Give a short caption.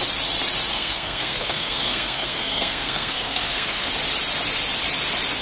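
Lollipop-making machinery running steadily: a loud, even hiss-like din that is strongest in the highs and never lets up.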